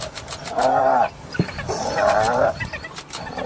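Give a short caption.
Spotted hyena giggling under attack by African wild dogs.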